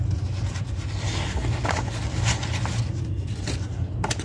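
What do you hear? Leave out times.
A handful of paper banknotes shuffled and spread out by hand: soft rustling with scattered light ticks and brushes, over a steady low hum.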